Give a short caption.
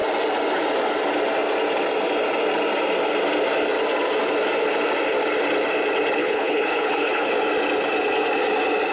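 Steady mechanical drone with rattling and scraping from a radio-controlled 1/14-scale tipper truck as its hydraulically raised body empties wood chips.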